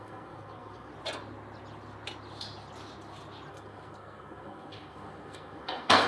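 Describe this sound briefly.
A large knife cutting through raw chicken with a swish and one sharp knock on a wooden cutting board.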